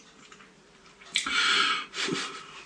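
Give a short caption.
A person quietly chewing a mouthful of chicken and rice.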